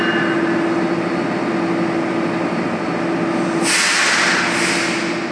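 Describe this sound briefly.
Amtrak passenger train pulling away.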